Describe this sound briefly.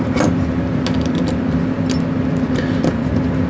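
Scattered light clicks and taps of small metal watchmaker's tools against the parts of a Seiko 6105 diver's watch during disassembly.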